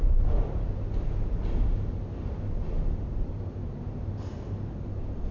Montreal: Gare Centrale (train departure) - Gare Centrale (train departure)
equipment used: AT825 to Marantz PMD671
Train leaving recording from platform